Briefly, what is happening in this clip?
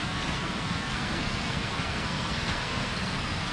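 Steady rushing of nearby river rapids, with wind buffeting the microphone.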